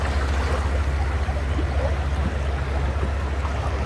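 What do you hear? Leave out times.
Water rushing and gurgling along a boat's hull while it moves through a strong tidal current, over a steady low drone.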